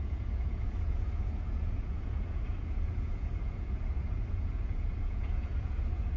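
A steady low rumble with a fainter hiss over it, cutting off suddenly near the end.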